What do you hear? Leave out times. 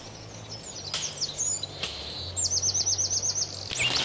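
Forest birds chirping and trilling over a low steady drone that shifts pitch a few times, with scattered light rustles and clicks.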